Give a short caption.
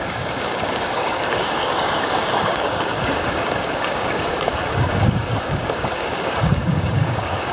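Creek water rushing over rocks, a steady hiss.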